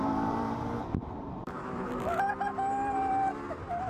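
Toyota GT86's HKS-supercharged 2.0-litre flat-four pulling under throttle, heard from inside the cabin, its revs climbing. About a second in there is a sharp break, as at a gear change, after which the car pulls again with a high, wavering tone over the engine.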